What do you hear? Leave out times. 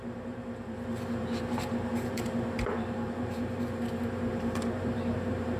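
Kitchen tap running into a sink while tomatoes are rinsed.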